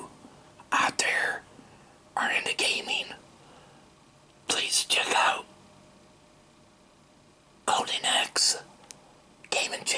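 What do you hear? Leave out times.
Whispered speech in short phrases, about seven of them, with quiet pauses between.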